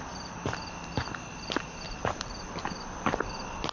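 Footsteps of a person walking at a steady pace on a paved pavement, about two steps a second.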